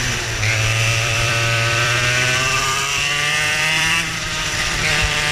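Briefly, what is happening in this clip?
Racing kart's engine heard onboard at race pace: its pitch climbs steadily along each straight and drops sharply into each corner, several times over.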